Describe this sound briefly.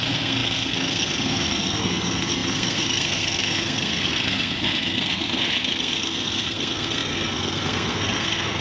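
Freight cars rolling past on the rails close by, a steady rumble of wheels on track.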